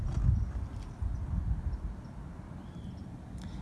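Uneven low rumble on the microphone with a few faint clicks.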